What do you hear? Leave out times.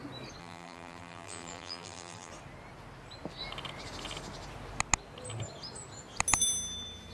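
Outdoor ambience of small birds chirping over a steady rush of flowing water.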